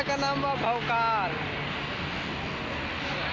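Steady street traffic noise, with a man's voice briefly at the start.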